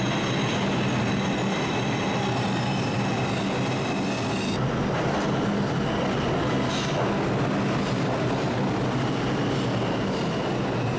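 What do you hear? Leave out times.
New York City subway train pulling into a station and braking to a stop.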